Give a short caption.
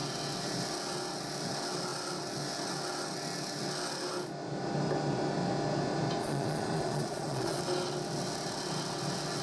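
Bench grinder running steadily while a high-speed steel lathe tool is ground against the side of its coarser wheel to form the top rake. The grinding hiss comes and goes in three passes over the motor hum.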